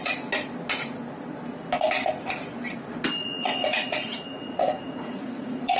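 Kitchenware knocks and clinks as mashed banana is shaken out of a clear cup into a mixing bowl of whipped batter. There are irregular taps throughout, and one clink about three seconds in rings on for about a second.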